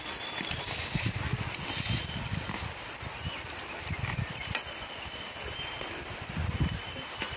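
A steady, high-pitched insect chirp pulsing several times a second, over uneven low rumbles on the microphone.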